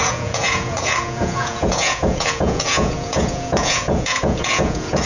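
Metal slotted spatula scraping and clinking against a wok while stirring annatto seeds in hot oil, about three strokes a second.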